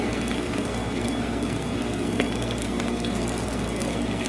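Shiro powder being stirred with a wooden spoon into a simmering stew in a clay pot: a steady bubbling, sizzling hiss with a few faint ticks.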